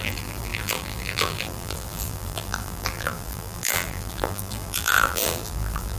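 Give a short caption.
Small dog chewing a hard stick-shaped treat: irregular sharp crunches as it bites down.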